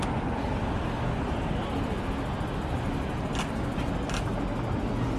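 Steady city street traffic noise, a low rumble throughout, with a few short clicks a little past the middle.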